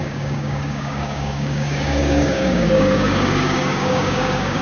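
A motor vehicle engine running steadily, growing louder about halfway through as its note falls.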